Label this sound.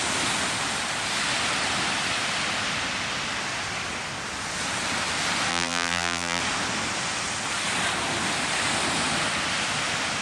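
ocean waves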